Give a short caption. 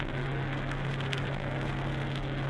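2016 Kawasaki ZX-10R's inline-four engine through a de-catted custom exhaust, held at a steady cruising speed with one constant drone and no revving.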